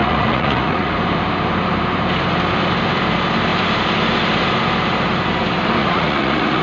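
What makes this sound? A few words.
excavator engine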